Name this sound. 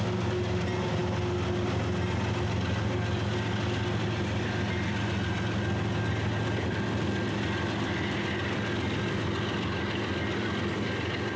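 freight train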